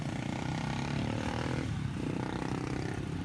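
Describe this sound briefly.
A small motorcycle engine revving close by in slow traffic.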